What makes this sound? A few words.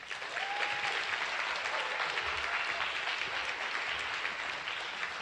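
applause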